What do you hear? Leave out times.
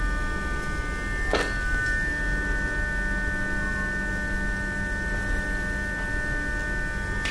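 Electric furnace running: a steady low electrical hum with several steady high whining tones, broken by three faint ticks.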